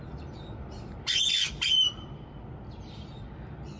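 White-bellied caique giving two loud, harsh squawks in quick succession about a second in.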